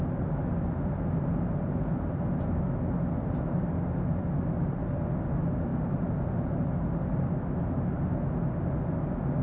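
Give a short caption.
Steady cabin drone of a Boeing 737-800 heard from a window seat: a constant low hum from its CFM56-7B turbofan engines mixed with rushing noise, unchanging throughout.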